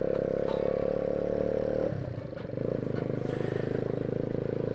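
Cafe racer motorcycle engine running while riding on a wet road. The engine note dips for about half a second about two seconds in, then runs steadily again.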